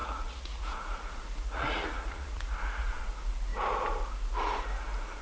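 A man breathing hard close to the microphone: a run of heavy, breathy exhales, roughly one every second or so, with no words. He is out of breath and worked up.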